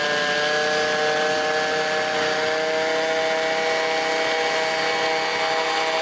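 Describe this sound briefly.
Paramotor's small two-stroke engine and propeller running.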